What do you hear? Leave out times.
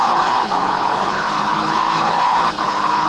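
Acura NSX GT3 race car's twin-turbo V6 heard from inside the cockpit, pulling steadily with its pitch slowly climbing.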